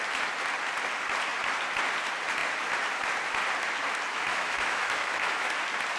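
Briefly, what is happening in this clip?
Audience applauding.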